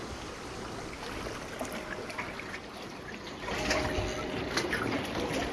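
Lake water lapping and trickling in small splashes, louder from a little past halfway.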